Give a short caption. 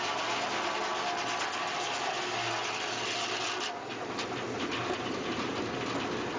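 Circular sawmill blade finishing a cut through a pine log.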